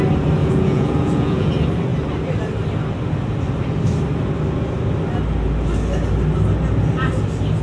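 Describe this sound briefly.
Cabin sound of a Mercedes-Benz city bus pulling away from a stop.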